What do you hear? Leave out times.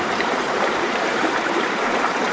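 Shallow mountain stream running over rocks and gravel close to the microphone: a steady, even rush of water.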